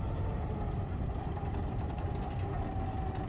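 Snowdon Mountain Railway train's engine running steadily: a low rumble with a steady whine held above it.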